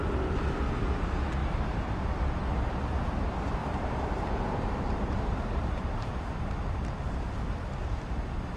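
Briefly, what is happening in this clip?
Steady outdoor city background noise with a heavy low rumble, like distant traffic.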